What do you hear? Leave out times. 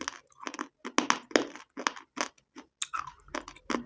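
Close-up biting and chewing of a hard, brittle white piece, a run of crisp crunches and cracks.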